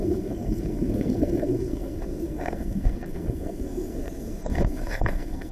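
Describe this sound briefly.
Underwater ambience of a scuba dive.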